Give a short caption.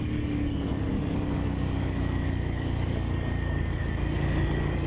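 Motorcycle engine on the move, its pitch rising and falling repeatedly as it is revved out and eased off through a series of bends, heard from on board over heavy wind and road noise.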